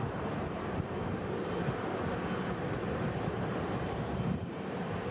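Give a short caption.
Airbus A321 jet airliner's engines at takeoff thrust: a steady rushing jet noise as it rolls down the runway and climbs away.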